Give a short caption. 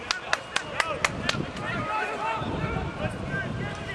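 Outdoor sound of a rugby match: players and spectators shouting, with scattered clicks and knocks.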